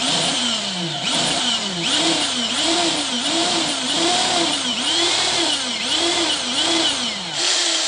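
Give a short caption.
Red corded electric drill with a 2 mm bit drilling through a small metal plate held in pliers.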